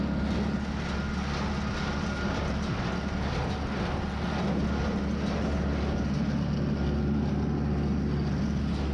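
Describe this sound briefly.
Tractor engine running steadily, heard from the operator's seat, driving a New Holland 273 small square baler as it works the windrow.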